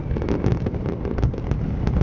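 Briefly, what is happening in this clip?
Aerial fireworks display: a dense, continuous barrage of crackling and booming shell bursts, with a few faint falling whistles.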